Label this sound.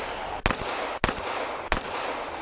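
pistol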